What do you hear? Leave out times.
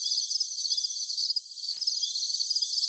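Crickets chirping in a steady chorus of high, rapid trills.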